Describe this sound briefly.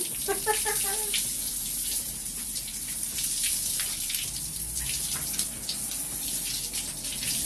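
Backyard shower running: a steady stream of water pouring from an overhead pipe and splashing on a person's body and the ground below.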